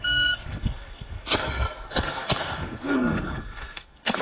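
A shot timer beeps once, then a Glock 44 .22 LR pistol fires five shots: three in quick succession, a pause of about a second and a half, then two more close together.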